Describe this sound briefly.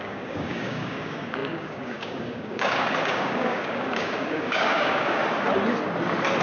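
Ice hockey game in an arena.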